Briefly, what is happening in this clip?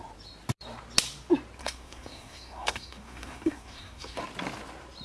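Dry sticks and branches snapping and knocking together as firewood is gathered and broken by hand.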